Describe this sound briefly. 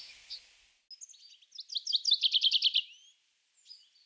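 Small songbirds singing, with many short chirps and phrases over a steady hiss.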